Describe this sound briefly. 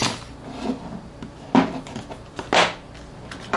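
Small hand tools and a smartphone being handled on a tabletop during a phone teardown: scattered sharp clicks and taps.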